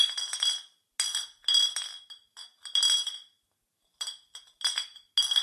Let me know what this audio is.
Four beer bottles clinking together to emulate the sound of milk bottles clinking in a rack. Recorded for a production of Our Town.
Recorded using Audio Technica AT2020. Room noise removed with Audacity.